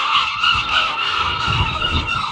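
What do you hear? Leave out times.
A crowd of gulls calling over one another without pause: a dense chorus of short, repeated cries.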